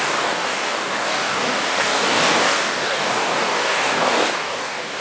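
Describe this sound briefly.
Black Sea surf breaking on the beach.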